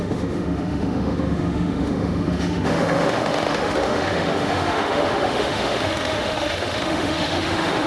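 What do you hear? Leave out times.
Tractor-driven wood chipper running on the tractor's power, the engine note steady throughout.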